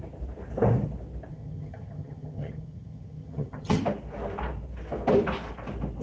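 Three sharp knocks, about a second in, near four seconds and near five seconds, over a low steady rumble.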